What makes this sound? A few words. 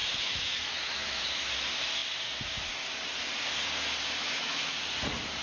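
hiss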